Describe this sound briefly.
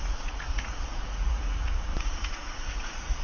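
Aerosol can of Gorilla Glue spray adhesive hissing in short sprays onto flocked artificial wreaths, over a steady low rumble.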